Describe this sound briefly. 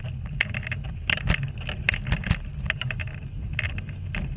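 Wheelchair rolling over a rough, unfinished path: a steady low rumble of the wheels with frequent irregular clicks and rattles.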